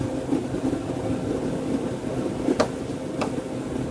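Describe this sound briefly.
Small sharp clicks and taps of fingers and a small tool on the phone's internal parts and tiny screws during disassembly, about five in all.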